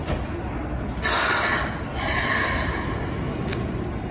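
Keikyu 600-series train pulling slowly into a platform, with two bursts of air hissing from its pneumatic brakes: a loud one about a second in, then a softer one straight after, over a low rumble.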